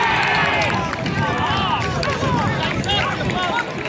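Several people shouting and cheering at once just after a goal is scored in a football match, with a loud burst of overlapping voices at the start that carries on as scattered shouts.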